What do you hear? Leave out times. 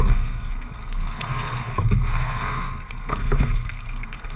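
Single scull being rowed at a steady low rating of about 17 to 18 strokes a minute.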